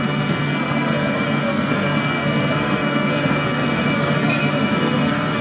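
Semi-automatic biochemistry analyzer running a wash cycle: its aspiration pump gives a steady, even whir.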